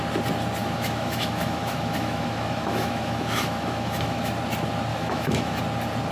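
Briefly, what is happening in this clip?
Kitchen knife finely chopping ginger on a wooden cutting board: a run of light, quick taps of the blade, with a couple of louder knocks later on. A steady faint hum runs underneath.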